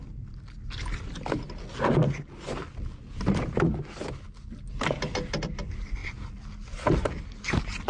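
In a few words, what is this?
fish handling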